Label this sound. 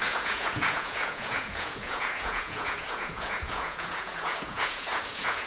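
applause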